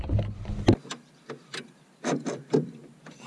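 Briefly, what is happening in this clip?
Scattered sharp clicks and light metal knocks of hand work at a clutch pedal under the dash, fitting the clevis pin and retaining clip that join the new clutch master cylinder's pushrod to the pedal.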